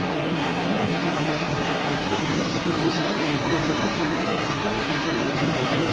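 CW62100Q heavy horizontal lathe running: a steady mechanical drone, joined about two seconds in by a steady low hum.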